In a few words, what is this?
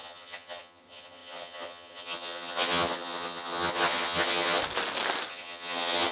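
plastic bag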